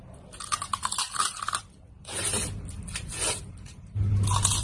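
Close-miked eating sounds: bites, crunching and chewing in several short bursts. A low steady hum comes in near the end.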